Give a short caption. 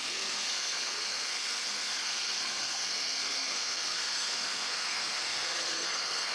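Gauge 0 / 0m model trains running on metal track: a steady rolling rumble.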